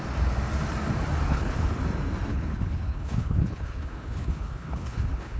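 Wind rumbling on the microphone, with a few faint crunches of snow being packed between gloved hands about halfway through.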